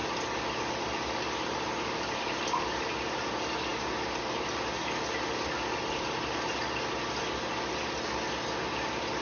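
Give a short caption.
Steady trickle of water from an aquarium filter running, with a faint steady hum under it.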